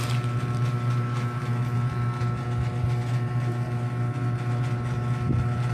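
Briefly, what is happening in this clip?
Plastic courier mailer bag crinkling as it is handled and cut open with scissors.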